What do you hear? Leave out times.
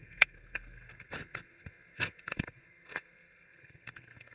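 Irregular sharp clicks, taps and knocks of a bench power supply's sheet-metal case and internal parts being handled during reassembly.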